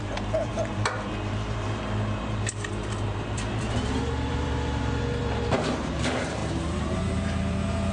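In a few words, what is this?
garbage truck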